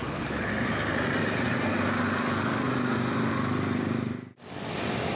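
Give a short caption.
Intercity coach's diesel engine running as the bus moves off.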